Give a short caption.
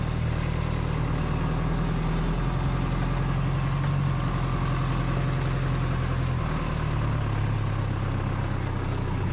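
Tractor diesel engine running steadily while driving, its note shifting a few times as the load changes.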